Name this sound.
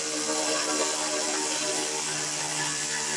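power tool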